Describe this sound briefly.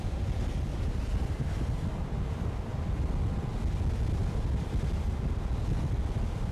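Wind rumbling heavily on the microphone over rushing water aboard a 335 Everglades center-console boat running at speed, being taken up to about 25 miles an hour. A faint steady engine hum runs underneath.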